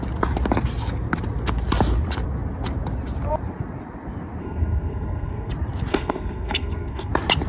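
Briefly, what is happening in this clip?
Tennis balls struck by racquets and bouncing on an outdoor hard court during a baseline rally.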